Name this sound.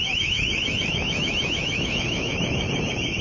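acoustic device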